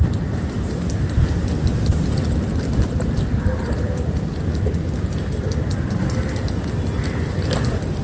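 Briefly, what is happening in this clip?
Hand mixing gram-flour (besan) batter for boondi in a steel bowl: faint squishing, with a few light clicks of fingers knocking against the metal.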